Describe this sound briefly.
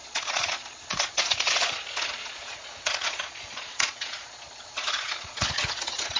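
Small hard plastic Lego balls clattering in a Lego Great Ball Contraption module.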